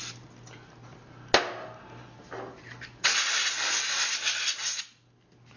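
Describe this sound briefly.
Aerosol brake cleaner sprayed through its straw in two bursts.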